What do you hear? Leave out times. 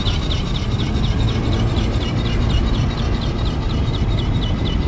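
Electric motor and flapping gearbox of a radio-controlled ornithopter seagull whirring with a fine, rapid buzz as it flies overhead, the sound shifting slowly as it moves away and back.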